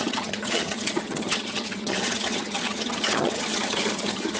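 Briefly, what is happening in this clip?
Crinkling and clicking of clear plastic wrappers and hard peanut brittle bars being handled and broken apart at the table, a dense run of small crackles. A steady low hum runs underneath.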